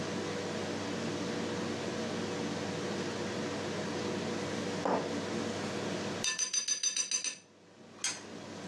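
Steady low room hum, then a single sharp clink a little past halfway as the glass oil bottle is set down. About two seconds later a metal spoon clinks rapidly against a glass mixing bowl, about a dozen quick clinks in a second, as oil is stirred into dough.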